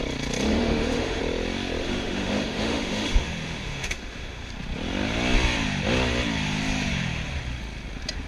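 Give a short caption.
Enduro motorcycle engine running and revving up and down, with two marked rising-and-falling rev sweeps.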